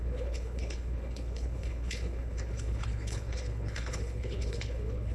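Plastic film wrapper of a frank sausage being picked at and pulled with the fingers: faint, scattered crinkles and small clicks as the stubborn tear-open strip refuses to tear.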